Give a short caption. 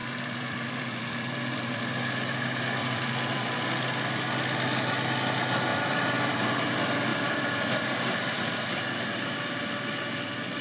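Kubota B1550 compact tractor's three-cylinder diesel engine running steadily, driving a 1.40 m flail mower that makes a broad rushing whir as it cuts grass.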